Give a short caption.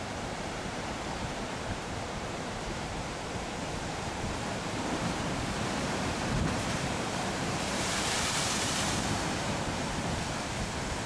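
Pacific surf breaking and washing over lava rock and a sandy beach: a steady rushing wash.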